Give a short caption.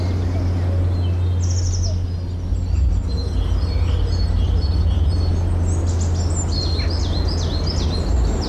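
Birdsong from several small songbirds.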